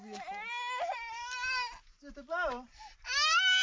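A young child crying: two long, high wails with a short, lower whimper between them.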